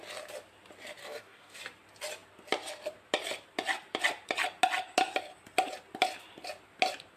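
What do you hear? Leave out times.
Spatula scraping and knocking against the inside of a mixing bowl as thick rava cake batter is scraped out into a cake tin.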